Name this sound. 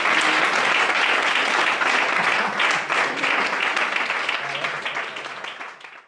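audience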